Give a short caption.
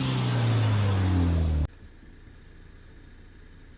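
2022 Ford Bronco's turbocharged engine revving as the truck climbs toward the camera.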